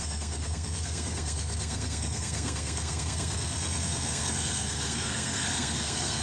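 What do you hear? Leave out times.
WDP4 diesel locomotive's EMD two-stroke engine working under power as the train pulls away from the platform: a steady deep engine hum with a high whine that steps up in pitch several times as the throttle is opened.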